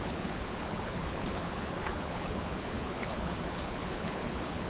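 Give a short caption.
Ocean waves surging and washing back in four swells, fading out to silence.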